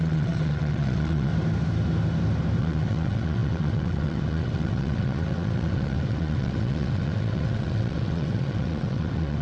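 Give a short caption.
Heavy diesel engines of asphalt-paving machinery (paver and road rollers) running in a steady drone.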